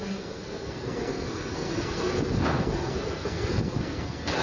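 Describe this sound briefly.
Loaded flatcars of a long freight train rolling past: a steady rumble and clatter of steel wheels on rail.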